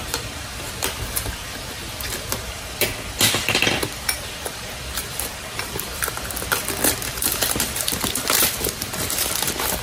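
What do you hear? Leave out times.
A cardboard box being handled and cut open with a small knife: scattered taps, scrapes and clicks.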